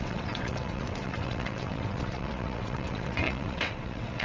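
A pan of coconut curry cooking with a steady low hiss, and three sharp knocks near the end as a black spatula strikes the non-stick pan while stirring.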